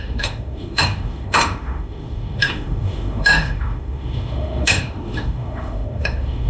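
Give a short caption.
Metal spoon stirring salmon poke in a ceramic bowl, clinking sharply and irregularly against the bowl's sides.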